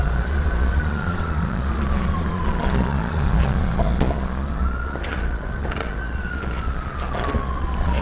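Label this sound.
siren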